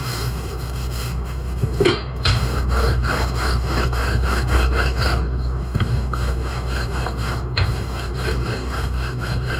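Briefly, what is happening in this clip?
A wooden rolling pin rolls out floured puff pastry dough on a stone worktop, giving a soft steady rubbing. Now and then there is a sharp knock, sometimes two or three close together, as the pin or the hands hit the worktop.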